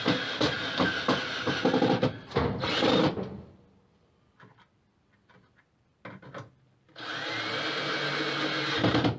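Cordless drill driving screws into a wooden mounting board: one run of about three seconds, a pause with a few small clicks, then a second run of about two seconds near the end whose motor whine rises in pitch as it spins up.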